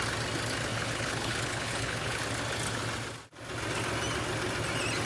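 Farm tractor's diesel engine running steadily close by, with a low, even drone. The sound breaks off for an instant a little past halfway.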